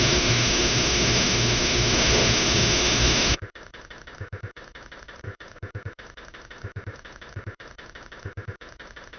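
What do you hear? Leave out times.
Central Machinery ultrasonic cleaner running a cleaning cycle on reel parts in solution.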